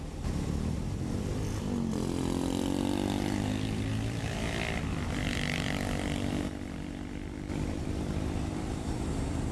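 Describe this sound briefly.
Komatsu D65PX bulldozer's diesel engine running steadily with a low drone as the dozer tracks along the road. In the later part a passing vehicle's engine rises and falls in pitch.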